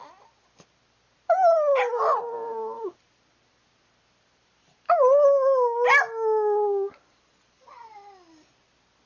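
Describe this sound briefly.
An Australian shepherd 'talking' in long howl-like calls.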